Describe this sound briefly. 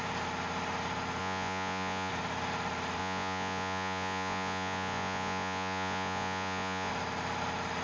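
WALTER GK 880 belt-driven piston air compressor, electric motor and pump running steadily under load while it fills its 500-litre tank.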